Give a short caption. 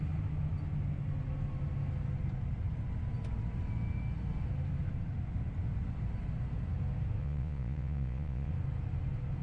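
Steady low rumble of a tractor engine pulling a grain cart, with the combine running alongside, heard from inside the tractor cab.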